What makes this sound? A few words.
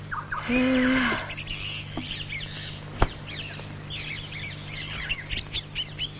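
bird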